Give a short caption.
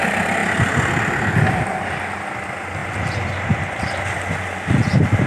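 A motor vehicle running past.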